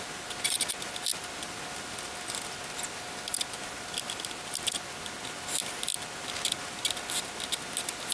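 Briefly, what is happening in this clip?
Hand tools and cordless drills being handled and set down on a pickup's tailgate and plastic bed liner: irregular sharp clicks and clacks, a few at a time, with short pauses between.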